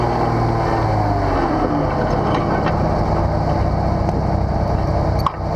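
Off-road rock-crawler engine with its revs falling over about two seconds, then running steadily at low revs. A couple of sharp clicks near the end.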